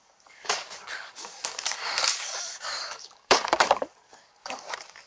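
Partly filled plastic water bottle knocking and clattering on a wooden table in a quick cluster of hits about three seconds in, with soft rustling before it and a single small knock near the end.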